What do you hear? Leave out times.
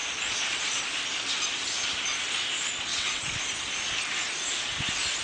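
A large flock of birds calling all at once in the trees, a dense unbroken chatter.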